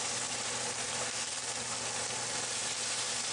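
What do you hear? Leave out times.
Two rib eye steaks searing in a hot skillet, giving a steady sizzle.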